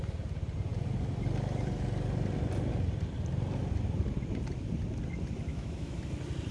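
Steady low rumble of road traffic and vehicle engines.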